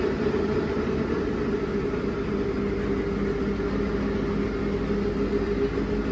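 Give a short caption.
Tractor-driven flour mill and oil expeller running together: the diesel tractor engine and the belt-driven grinding machinery make a loud, steady drone with a strong hum.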